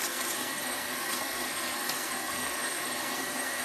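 KitchenAid Classic stand mixer running at a steady speed, its beater turning through dry, powdery bath bomb mix in a stainless steel bowl.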